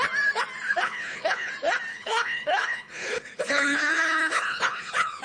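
A woman laughing in a long run of short bursts, pausing briefly a little past halfway.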